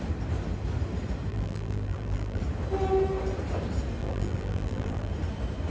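Freight wagons loaded with steel coils rolling past with a steady low rumble, as a Siemens suburban electric train arrives on the next track. A short horn toot sounds about three seconds in.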